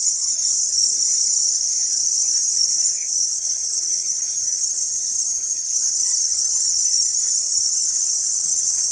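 Insect chorus: a steady, unbroken high-pitched drone.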